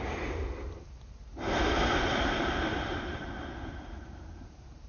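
A person taking slow, deep, faint breaths, the conscious breaths of a yoga relaxation. One breath ends about a second in, and another starts a moment later and slowly fades away.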